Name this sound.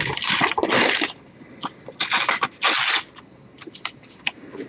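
paper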